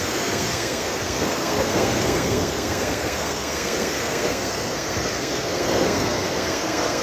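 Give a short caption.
Rough, choppy sea in strong wind: a steady noise of waves churning, with the wind blowing over it.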